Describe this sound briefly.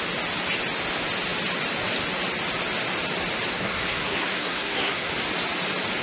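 Heavy rain falling, a steady dense hiss.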